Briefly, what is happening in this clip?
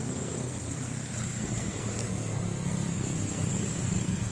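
Steady road traffic noise from cars and motorcycles running along the street.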